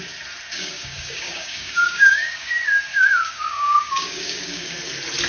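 Tap water running into a bathroom sink as hands scoop it up to wash a face. About two seconds in, a short whistled tune wavers up and then down in pitch for about two seconds.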